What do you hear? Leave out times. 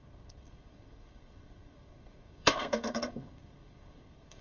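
Scattered light clicks and taps of a small magnet and thin wire being handled and set down on a wooden desk, in several short clusters.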